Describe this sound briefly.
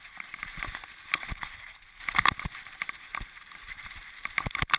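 Mountain bike rolling down a rocky, gravelly trail: tyre noise on loose stone and wind rush, with the bike rattling and knocking over rocks.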